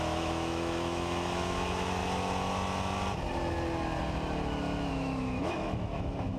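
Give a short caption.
V8 engine of a NASCAR Whelen Euro Series stock car heard from inside the cockpit, pulling hard and rising in pitch with upshifts.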